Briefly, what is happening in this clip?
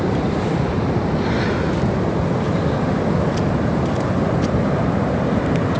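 Ocean surf breaking on the beach: a steady, unbroken rush of waves.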